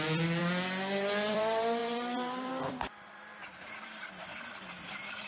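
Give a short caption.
Rally car engine pulling hard.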